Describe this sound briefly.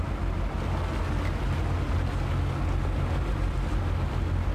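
Fishing boat's engine running with a steady low drone, under water washing around the hull and wind on the microphone.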